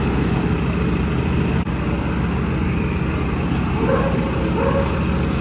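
A vehicle engine idling steadily, with short high-pitched whimpers from a dog about four seconds in and again just before the end, the second the loudest.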